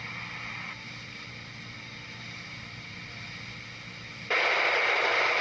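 NOAA Weather Radio receiver's speaker giving a faint hiss of dead air, then loud static switches on abruptly near the end and holds steady.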